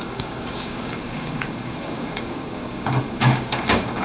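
A few faint ticks, then sharp metallic clicks and knocks in the last second as a screwdriver and screw are worked against the metal expansion-card bracket at the back of a desktop PC case.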